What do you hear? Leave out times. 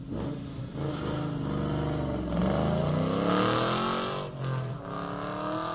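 Classic muscle car's engine running hard through an autocross course, its revs climbing and falling several times as it accelerates and lifts between the cones.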